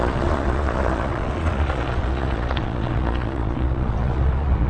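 Tesla electric car slowly reversing over wet gravel, with no engine sound: the tyres crunch, with scattered small pops of stones, over a steady low rumble.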